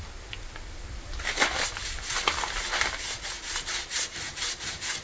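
A paintbrush scrubbing oil onto bare timber beams: back-and-forth brush strokes on the wood, starting about a second in and going on at about four strokes a second.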